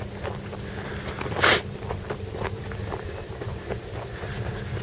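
Footsteps walking over short grass and dirt, with one brief louder scuffing rustle about one and a half seconds in. A high, pulsing chirp repeats about five times a second through the first half, like an insect calling in the grass.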